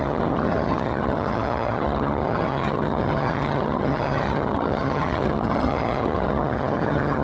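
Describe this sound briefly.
Intermodal freight cars loaded with highway trailers and containers passing at speed over a level crossing: a loud, steady rush of steel wheels on rail.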